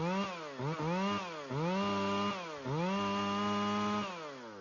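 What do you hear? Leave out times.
Shindaiwa 1039S 40 cc two-stroke chainsaw engine being run on test.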